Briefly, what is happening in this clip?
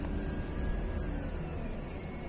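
Scania CityWide CNG city bus heard from inside the passenger cabin while driving: a steady low rumble of the gas engine, drivetrain and tyres, with a faint whine that slowly falls in pitch.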